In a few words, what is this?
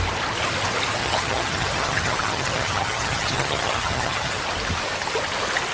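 stream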